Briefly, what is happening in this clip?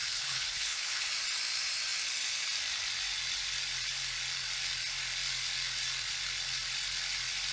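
Dspiae battery reciprocating sander running steadily at its higher speed, its sanding tip buzzing against a plastic model part to take down an ejector pin mark.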